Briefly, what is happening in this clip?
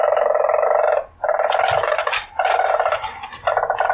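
Weasel purring: bouts of rapid, pulsed trilling broken by short pauses.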